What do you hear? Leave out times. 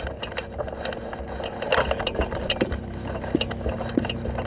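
Hang glider's frame and rigging clicking and rattling, heard from a camera mounted on the keel, as the glider is carried at a walk, with footsteps on gravel and faint voices.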